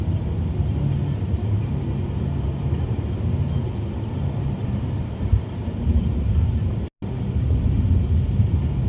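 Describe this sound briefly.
Steady low rumble of a car's engine and tyres heard from inside the cabin while driving on a snow-covered road.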